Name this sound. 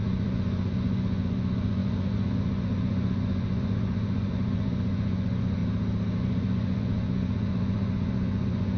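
engine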